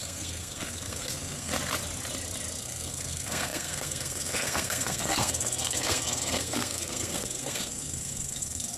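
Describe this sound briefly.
Forest ambience dominated by a steady, high-pitched chorus of insects, with some rustling in the first part and a low rumble in the later part.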